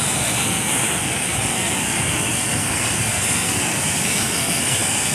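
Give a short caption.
Steady, even rush of river water at a dam, with no breaks or separate events.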